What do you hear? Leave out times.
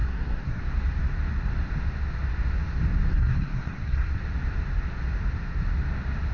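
Running noise of a moving passenger train heard from inside the carriage: a steady low rumble of wheels on the track with a rush of air.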